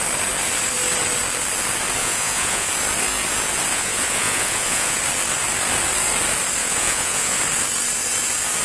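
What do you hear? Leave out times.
Steel tari (gamecock spur blade) pressed against a spinning abrasive grinding disc: a steady, high grinding noise of metal on the wheel.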